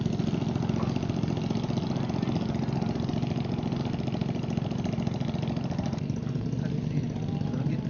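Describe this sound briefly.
An engine running steadily with a rapid, even pulse, under indistinct voices.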